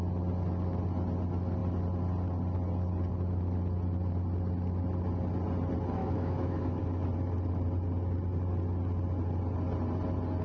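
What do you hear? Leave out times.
Turboprop airliner cabin noise heard from a seat beside the propeller: the engines and propellers drone steadily with a deep, even hum.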